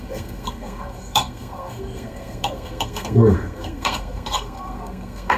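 A knife tapping and clicking against a glass baking dish while cutting a slice of pie: several sharp, separate taps, the loudest about one and a half seconds in.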